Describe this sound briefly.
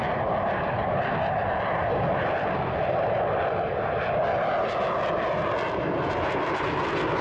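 General Dynamics F-16AM Fighting Falcon's single Pratt & Whitney F100 turbofan running loud as the jet manoeuvres overhead, with a sweeping, phasing tone that rises and falls as its distance and angle change.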